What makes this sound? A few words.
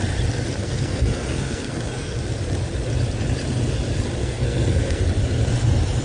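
grilling meat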